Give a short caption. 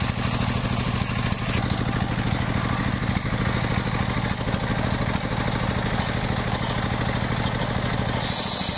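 Engine-driven circular sawmill blade ripping a coconut palm log lengthwise, over the steady pulsing run of its engine.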